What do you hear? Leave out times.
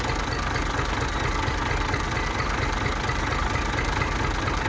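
Engine idling steadily with a fast, even chugging.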